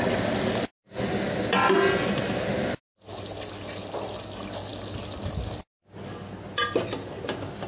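A wooden spatula stirs chicken curry in an aluminium pot, clicking and clattering against the pot's side over a wet, simmering background. The loudest clatter comes about two seconds in, with more knocks later on. The sound cuts out briefly three times.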